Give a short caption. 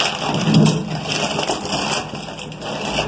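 Gas stove burner heating an aluminium pot of water, giving an uneven crackling hiss.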